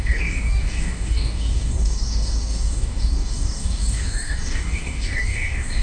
Court-St.-Étienne, Belgique - The forest
Very quiet ambience in the forest. Wind in the trees, birds, silence.